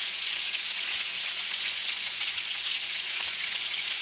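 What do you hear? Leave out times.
Meatballs frying in hot oil in a skillet: a steady sizzle with fine crackling.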